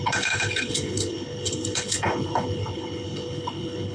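Kitchen knife slicing garlic cloves held in the hand, with faint clicks as blade and slices tap the small glass dish beneath: a quick cluster of ticks in the first second, a few more about two seconds in.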